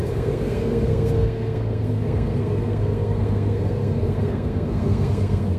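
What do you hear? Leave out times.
Car engine running and tyre noise from inside the cabin while driving, a steady low hum whose pitch steps up and down a few times.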